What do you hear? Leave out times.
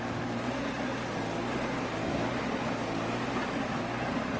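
Small engine running steadily at a constant speed, driving a cassava grating machine.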